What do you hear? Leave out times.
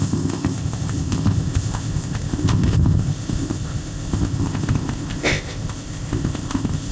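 ProForm treadmill running, its motor and belt giving a steady low hum, with soft irregular knocks from a cat's paws stepping on the moving belt.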